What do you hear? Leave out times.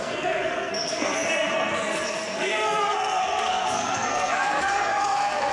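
Handball game sound in a reverberant sports hall: players and people courtside shouting and calling over each other, with the ball bouncing on the court.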